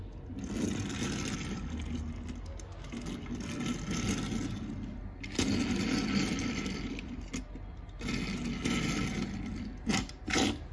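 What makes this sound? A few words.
toy car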